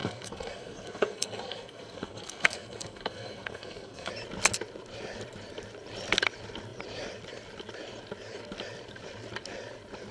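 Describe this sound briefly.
Mountain bike ridden over rough forest singletrack, heard from its handlebar: a continuous clatter of the bike's parts, broken by irregular sharp knocks as it hits bumps.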